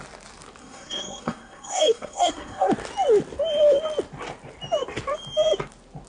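Dog whining: a string of short, high whines, most falling in pitch, starting about one and a half seconds in.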